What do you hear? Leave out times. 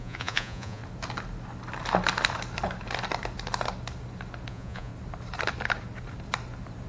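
Plastic bag crinkling in irregular bursts as it is handled and turned over in the hands.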